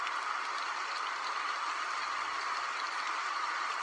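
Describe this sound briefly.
Steady, even hiss of rain sounds, unchanging throughout.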